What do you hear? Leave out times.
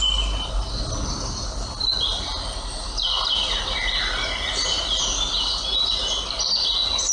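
Songbirds singing: many short, overlapping phrases and trills, with a faint low hum beneath.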